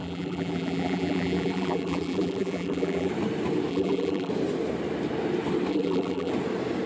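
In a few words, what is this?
train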